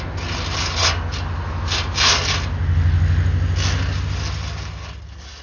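Car engines and tyre noise of street traffic, with cars whooshing by about one, two and four seconds in. The sound fades out near the end.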